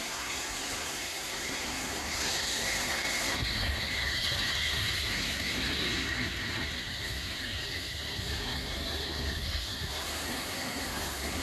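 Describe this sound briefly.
Hornby Dublo Co-Bo model diesel locomotive and its coaches running on the track.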